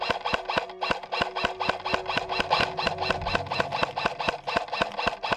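Rapid, even mechanical clicking close to the microphone, about seven clicks a second.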